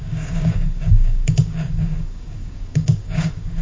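A computer mouse clicking a few times, in quick pairs about one and a half and three seconds in, over a steady low hum.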